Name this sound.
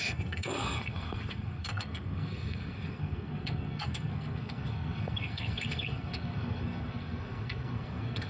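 hand tools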